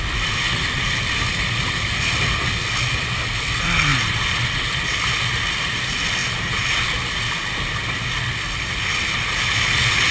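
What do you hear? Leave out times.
Wind buffeting the camera microphone with a steady low rumble, over water rushing and splashing along the hull of a 470 sailing dinghy under way.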